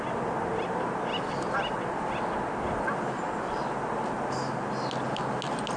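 Outdoor ambience: a steady background rush with short bird calls, then a quick run of sharp, evenly spaced clicking calls near the end, with a low steady hum under it.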